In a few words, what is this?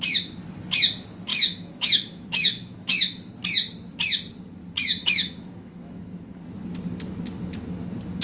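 parakeet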